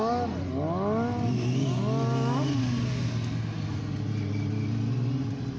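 Motorcycle engine revving up and down several times, then held at a steady pitch for a few seconds before easing off near the end.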